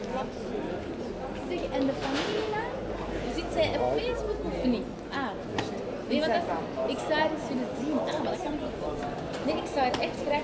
Leuven, Belgique - People enjoying the sun
Into the main commercial artery, people enjoy the sun and discuss quietly.